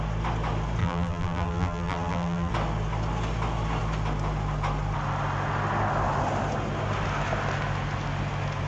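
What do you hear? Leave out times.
Oliver 880 tractor's Waukesha six-cylinder engine running steadily under way, its speed dipping and picking back up a few times. Rattling and clicking from the towed grain drill runs underneath.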